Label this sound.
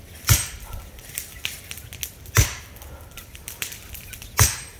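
sledgehammer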